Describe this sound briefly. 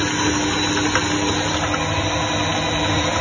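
A 300-watt electric mixer running steadily at low speed, whisking egg whites in a bowl as they begin to foam.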